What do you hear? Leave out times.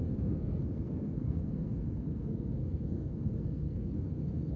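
Steady, even cabin noise of an Airbus A321 in flight, heard from a window seat: engine and airflow noise, heavy in the low end and unbroken throughout.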